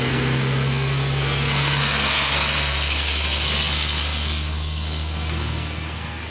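Diesel cargo truck driving past close by, its engine sounding a steady low drone that fades as it moves away near the end.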